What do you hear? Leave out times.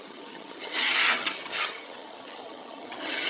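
Foam mannequin head wearing FPV goggles, rubbing and scraping in a few short, soft bursts as it is turned by hand on a desk.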